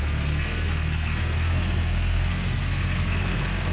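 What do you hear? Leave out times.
UAZ-469 off-roader's engine running steadily under load as it fords a river, with water churning and splashing against the front of the vehicle. A thin high whine comes and goes during the first two-thirds.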